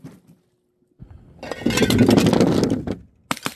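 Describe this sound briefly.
Glass jars breaking on impact.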